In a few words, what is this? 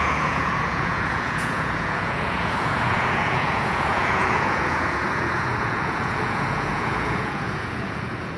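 bus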